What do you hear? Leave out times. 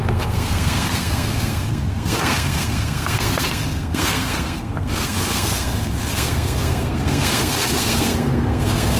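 Plastic trash bags rustling and crinkling as they are handled.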